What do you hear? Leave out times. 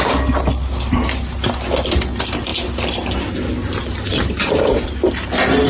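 Irregular rustling and clicking as plastic packaging and a bundle of electrical wire leads are handled, the noise coming in short uneven bursts.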